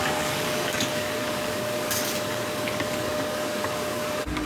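Hot oil sizzling in a deep-fry pan, with scattered clinks of metal utensils and a steady hum. About four and a half seconds in the sound changes abruptly to a lower hum and rumble.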